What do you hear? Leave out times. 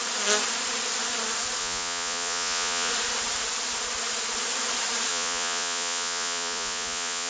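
A crowd of honey bees flying in front of their hives, making a dense, steady buzzing hum.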